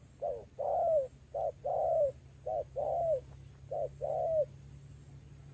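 Spotted dove cooing: four two-note phrases, each a short coo followed by a longer coo that falls away at the end, at an even pace. This cooing is what marks a wild-caught dove as fit to serve as a decoy.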